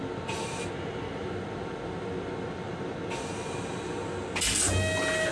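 Steady rumble of a moving M7 electric railcar, with two short hisses. About four and a half seconds in, the car's restroom toilet flushes: a sudden loud rush of water with whistling tones, lasting about a second.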